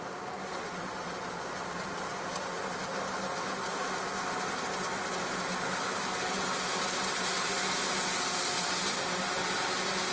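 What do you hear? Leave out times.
Claas Jaguar 960 forage harvester chopping corn: a steady machine drone with several held tones, growing steadily louder as the harvester comes closer.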